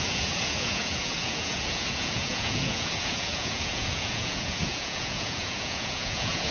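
Steady rush of water from a mountain waterfall and the rocky stream below it, a constant hiss with an uneven low rumble underneath.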